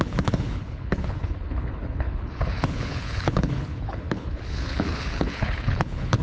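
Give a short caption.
Aerial fireworks display: a rapid, irregular string of sharp bangs over a continuous low rumble.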